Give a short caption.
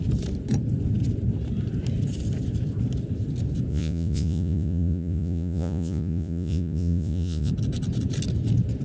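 Steady low rumble of road traffic.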